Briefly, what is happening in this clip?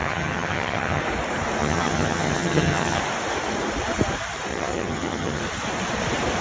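A fast mountain river rushing steadily.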